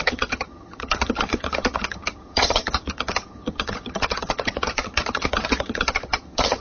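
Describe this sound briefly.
Typing on a modded Realforce 87u keyboard with 55 g Topre electro-capacitive switches, Novatouch sliders and PBT keycaps: a fast, steady stream of keystrokes.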